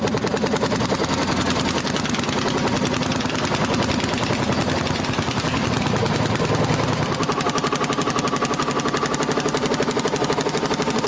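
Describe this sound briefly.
Landini hot-bulb (testa calda) single-cylinder two-stroke tractor engines working hard under ploughing load, with a fast, even, staccato exhaust beat.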